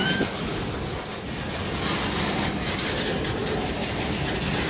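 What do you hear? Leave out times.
Norfolk Southern freight train's gondola cars rolling past, a steady clatter and rumble of wheels on the rails.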